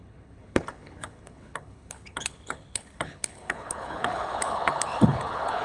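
Table tennis rally: the ball clicks sharply and quickly off bats and table for about three seconds. As the point ends, the crowd noise swells, with cheering and clapping.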